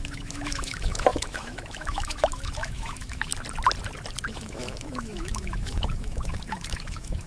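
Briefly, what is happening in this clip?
Catfish thrashing in shallow muddy water, with many short, irregular splashes and slaps.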